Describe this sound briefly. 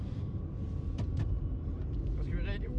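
Steady low rumble of a car's engine and road noise inside the cabin while driving.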